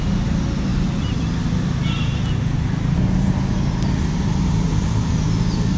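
Steady low engine rumble, with a brief high chirp about two seconds in.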